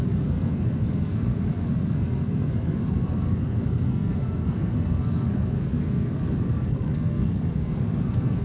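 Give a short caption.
Steady low cabin noise inside an Airbus A330 airliner on its descent, the hum of its Rolls-Royce Trent 700 engines and the rush of air past the fuselage heard from a passenger seat.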